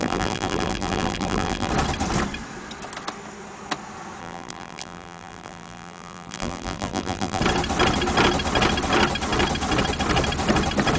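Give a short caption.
1981 Volkswagen Rabbit diesel being cranked on the starter in three long bursts with pauses between, the engine not catching. The car has sat unused for about four months.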